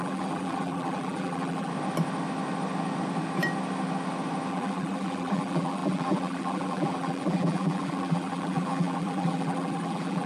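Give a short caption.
Steady electrical hum with several fixed tones.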